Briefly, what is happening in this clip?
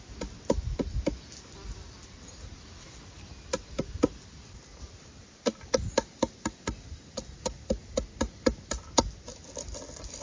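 A hand-held round stone pounding walnut kernels on a wooden board, crushing them: short bunches of sharp knocks.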